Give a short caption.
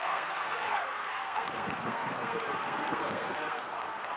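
Racetrack grandstand crowd cheering and yelling while a horse race is run. It builds to its loudest as the field comes down the stretch.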